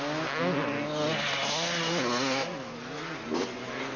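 Motocross dirt bike engines revving up and down as the bikes race round the track. A louder rushing hiss rises over them for about a second and a half in the middle.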